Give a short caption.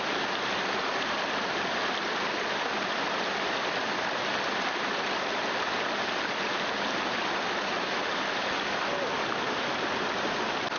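Steady rushing of a flowing river over stones.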